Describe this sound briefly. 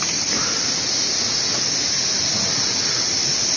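Steady, high-pitched chorus of insects singing without a break.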